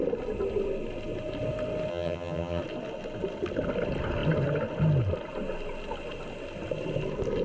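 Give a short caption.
Underwater: a dense crackling hiss with scattered clicks.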